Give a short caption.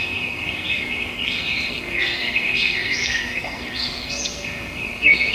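Small birds singing and calling.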